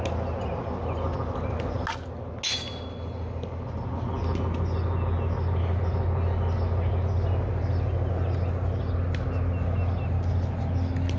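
Softball bat hitting a pitched ball about two and a half seconds in: a sharp crack with a brief ringing ping, just after a fainter knock. A steady low hum runs underneath.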